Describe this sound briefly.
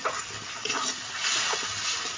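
Spiced chicken masala sizzling in an aluminium kadai while a metal spatula scrapes and stirs it against the pan.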